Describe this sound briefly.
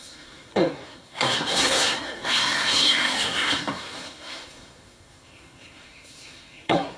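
Hand plane shaving wood.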